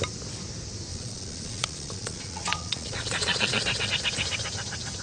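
Insects chirping in a steady high drone, joined by a rhythmic pulsing trill a little past halfway through, with a few sharp clicks.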